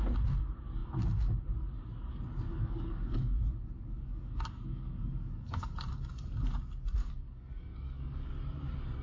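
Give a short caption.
Car driving on a paved highway: steady low tyre and engine rumble.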